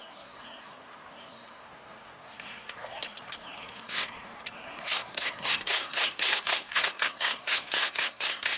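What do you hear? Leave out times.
Rapid, even metallic clicking from a hand tool ratcheting on the rear brake assembly.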